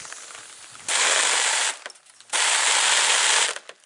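Compressed air blasting out of a homemade plastic-bottle airsoft gun fed from an air compressor, in two hissing bursts. The first lasts just under a second and the second a little over a second.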